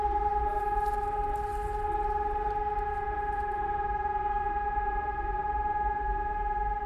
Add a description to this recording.
while exploring an abandonded wasteland in between buildings and train tracks, suddenly many sirens started and created strange sonic pattern all over the place. (SD702, DPA4060)